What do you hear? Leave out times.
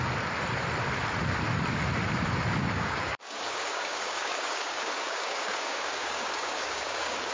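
Shallow rocky river rushing over stones: a steady, even sound of running water.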